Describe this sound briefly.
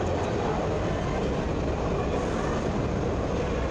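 Hong Kong tram running along the street.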